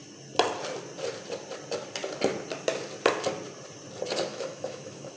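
Scattered, irregular light taps and scrapes from a stainless-steel box grater with plastic caps being handled and worked by hand.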